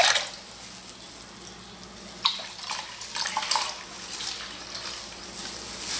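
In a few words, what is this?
pouring liquid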